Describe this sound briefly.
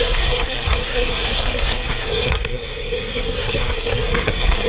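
Motorcycle engine running as the bike rides along at a steady pace, with wind and road noise on the bike-mounted camera.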